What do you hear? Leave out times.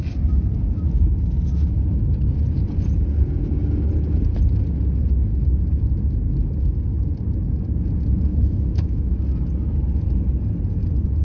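Car driving, its engine and tyres making a steady low rumble with small rattles now and then.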